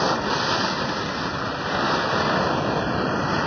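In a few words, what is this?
firework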